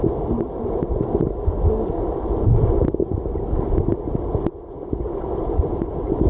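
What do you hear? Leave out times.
Flowing river water heard underwater: a steady, muffled rushing and rumbling with many small clicks and knocks scattered through it.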